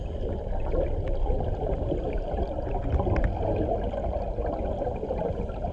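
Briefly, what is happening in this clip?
Scuba diver's regulator exhalations bubbling underwater, heard through the camera housing.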